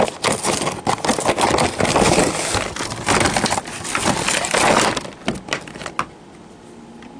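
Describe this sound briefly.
Toy packaging torn open by hand along the box's perforated dotted line, with continuous crinkling and crackling of the cardboard and plastic insert.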